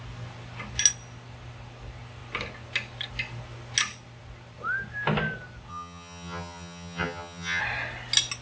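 Steel combination wrenches clicking and clinking against a brass elbow fitting as a hydraulic hose is tightened onto the lift cylinder: a few scattered sharp metal taps over a steady low hum, with a brief high squeak about halfway through.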